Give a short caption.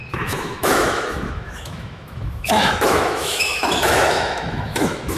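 Squash rally.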